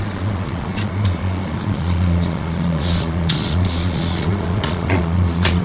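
Paperboard watch-band box being handled and its inner tray slid out of the sleeve: faint rubbing and sliding with a few light taps, over a steady low hum.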